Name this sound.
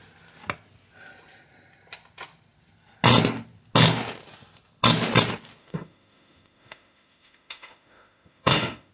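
electric arc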